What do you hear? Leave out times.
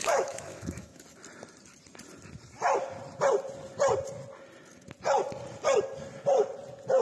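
Hunting dog barking in bouts of several quick barks with short pauses between, baying at a wounded wild boar that it holds in the undergrowth.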